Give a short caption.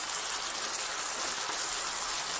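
Thick soy sauce glaze sizzling steadily in a pan around pieces of braised chicken, the cooking liquid boiled down almost to a paste.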